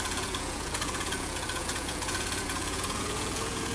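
Allis-Chalmers One-Seventy tractor's four-cylinder gasoline engine running steadily on a little extra throttle just after starting. It runs with a miss, which the owner puts down to the second or third cylinder not firing and to fuel not reaching the carburetor well enough.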